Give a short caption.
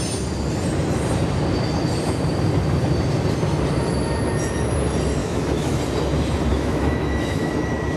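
Double-stack intermodal freight cars rolling steadily over a steel truss railway bridge: a continuous rumble of wheels on rail, with thin high wheel squeals that come and go.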